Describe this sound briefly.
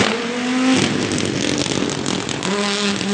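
Rally car engines at full throttle, the pitch climbing and dropping back with each gearshift. The first car is a Group B Audi Sport quattro E2 with a turbocharged five-cylinder.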